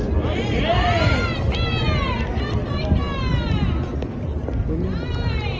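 Several voices of players and spectators calling and shouting over one another at a youth baseball game, with a sharp crack and a brief ring right at the start.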